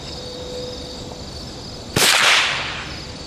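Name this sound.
rifle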